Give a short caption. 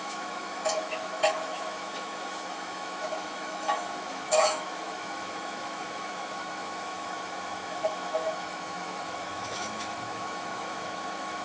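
Scattered light clicks and taps from handling the axe's handle and binding wire, over a steady faint hum.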